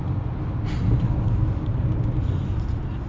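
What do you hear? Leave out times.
Car cabin noise while driving at speed: a steady low rumble of engine and tyres on the road.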